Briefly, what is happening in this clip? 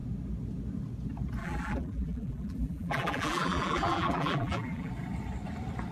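Epson inkjet printer feeding and printing a card stock invitation.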